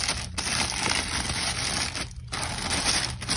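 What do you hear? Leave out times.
Clear plastic bag crinkling as hands pull it off a new sneaker.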